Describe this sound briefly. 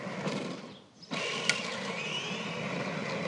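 Battery-powered ride-on toy car driving on asphalt.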